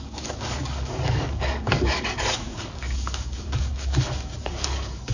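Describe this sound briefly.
Chef's knife slicing through a cooked cowboy steak's charred crust, a series of irregular scraping strokes that end against a wooden cutting board.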